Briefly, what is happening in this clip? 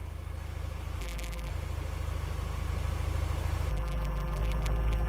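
A vehicle engine running at a steady low speed, fading in from near silence and growing steadily louder.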